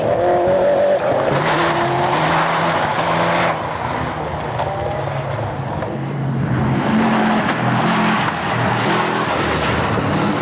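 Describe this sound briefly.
Rally cars driven flat out past one after another, engines revving high and dropping again at each gear change, with tyres scrabbling on a loose, dusty surface.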